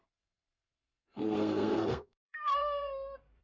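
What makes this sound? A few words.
bear, cat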